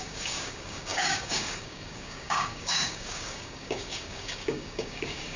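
A metal spoon knocking and scraping in a plastic mixing bowl: a handful of separate sharp clinks spread over a few seconds.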